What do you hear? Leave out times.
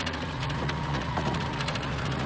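Jeep's engine pulling over a rough dirt track.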